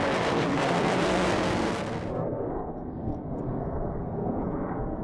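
Loud jet noise from a McDonnell Douglas RF-4E Phantom II's twin J79 turbojets as it passes overhead. About two seconds in the high hiss drops away suddenly, leaving a deeper rumble as the jet flies off trailing smoke.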